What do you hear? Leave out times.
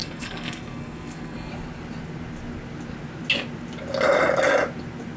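Drinking from a plastic cup.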